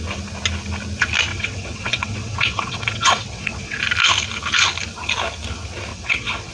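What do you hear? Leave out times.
Close-up eating sounds: crisp papad crunched in sharp bites, between quieter chewing of rice and curry.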